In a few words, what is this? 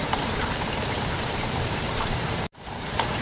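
rain ambience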